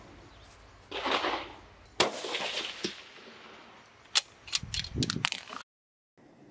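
A single 6.5 Creedmoor rifle shot, a sharp crack just after two seconds in with a short ringing tail. A short rushing noise comes before it, and a few mechanical clicks and rattles follow.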